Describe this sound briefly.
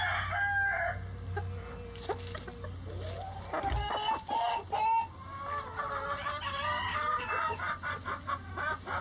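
A backyard flock of chickens: hens clucking and calling throughout.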